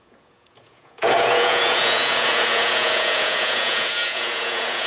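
Abrasive metal chop saw starting up about a second in, its motor whine rising to a high steady pitch over the grinding noise of the cut-off wheel, then starting to wind down at the very end.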